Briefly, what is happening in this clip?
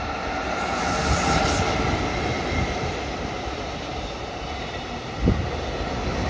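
Freight train of container wagons hauled by a JR Freight electric locomotive passing.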